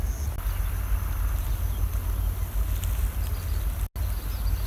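Outdoor ambience: a steady high insect hum over a low rumble of wind on the microphone. The sound cuts out completely for a moment about three and a half seconds in, and a few faint clicks come near the end.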